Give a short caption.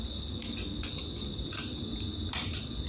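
Knife blade scraping against the thin enamelled copper winding wire of a motorcycle stator coil to strip its enamel insulation. It makes about eight short, sharp scrapes and clicks at uneven intervals.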